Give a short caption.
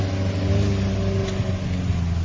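Engine of an off-road 4x4 vehicle running on a muddy track, a steady drone whose pitch wavers slightly up and down.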